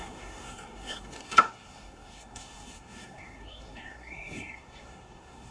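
Light scraping of a wooden strike-off bar over moulding sand in a wooden flask, then a single sharp knock with a brief ring about one and a half seconds in as the tools are handled around the sprue pin. Birds chirp a few times near the middle.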